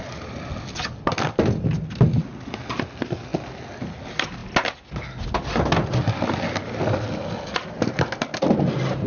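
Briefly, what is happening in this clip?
Skateboard wheels rolling on concrete, broken by repeated sharp pops and clacks of the board's wooden deck and trucks hitting the ground as flatground tricks are tried and landed.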